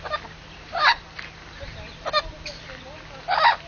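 Amazon parrot giving a few short, harsh, honking squawks, the loudest about a second in and again near the end.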